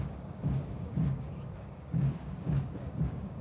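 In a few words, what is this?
drum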